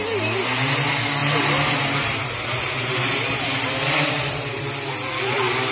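Agricultural spraying drone's rotors spinning up and lifting off, then holding a steady hover: a low motor-and-propeller drone that rises in pitch within the first second, over an even rush of rotor wash.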